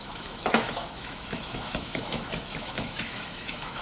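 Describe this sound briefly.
Irregular knocks, taps and rubbing from hands and a plastic fondant smoother working fondant onto a cake, over a steady hiss.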